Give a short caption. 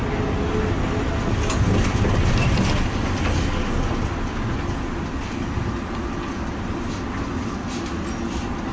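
City bus interior.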